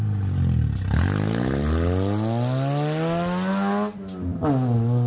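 Honda CR-V exhaust with no catalytic converter, very loud as the car accelerates away. The revs climb steadily, drop sharply at a gear change about three and a half seconds in, then rise again and level off.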